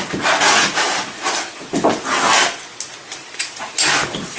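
Scattered light clicks, knocks and rustles of a Master padlock being searched out and picked up by hand.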